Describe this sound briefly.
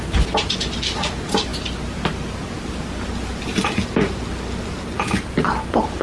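Scattered light clicks and taps of a metal fork and chopsticks picking pasta salad out of a wooden bowl.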